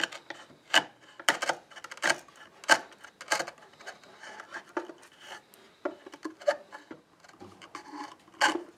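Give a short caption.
A piece of wood being sawn by hand.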